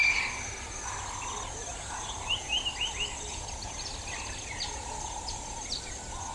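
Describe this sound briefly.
Several wild birds calling and chirping at once over a steady high-pitched insect drone. One bird's chattering trill.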